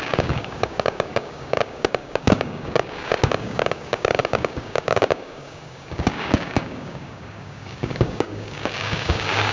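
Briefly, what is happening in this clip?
Fireworks display.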